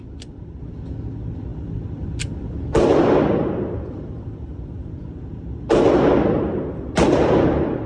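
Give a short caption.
A 9mm Glock 43X pistol fired about a dozen times in an indoor range.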